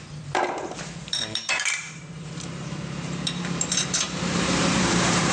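Metal hand tools and steel bolts clinking and knocking against the aluminium cylinder head of a Honda GX160 engine as the head bolts are fitted: one sharp knock, then two short clusters of clinks. Under them a steady low hum and a noise that grows steadily louder toward the end.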